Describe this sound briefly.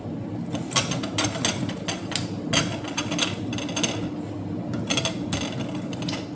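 Close-up clicking and crackling of smoked fish (tinapa) being picked apart by hand and eaten: dry skin and small bones snapping, with mouth sounds of eating. The clicks come in clusters of quick bursts over a steady low hum.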